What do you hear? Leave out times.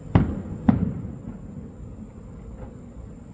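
Aerial firework shells bursting: about nine booms at uneven intervals, each trailing off in a short echoing rumble.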